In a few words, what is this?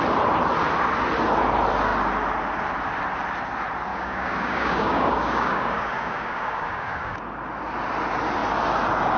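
vehicle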